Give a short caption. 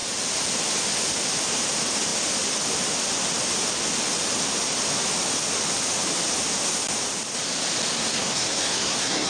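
Waterfall and rapids in full spring flood: a loud, steady rush of whitewater.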